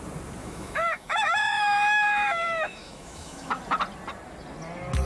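Rooster crowing once: a short rising note, then a long cock-a-doodle-doo held for about a second and a half.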